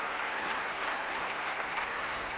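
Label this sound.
audience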